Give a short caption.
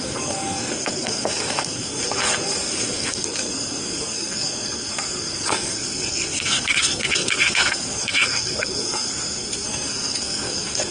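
Insects chirring steadily, with scattered clinks of metal utensils against a pan as a stir-fry is stirred and a knife and tongs are laid in it.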